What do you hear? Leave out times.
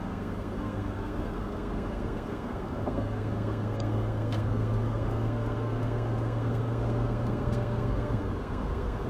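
Road and engine noise inside a car's cabin as it accelerates up a freeway on-ramp: a steady low engine drone with tyre and wind noise.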